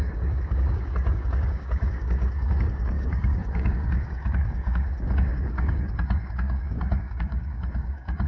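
Big Dog chopper's V-twin engine idling through its aftermarket pipes with an uneven, loping beat, settling down from a rev in the first second.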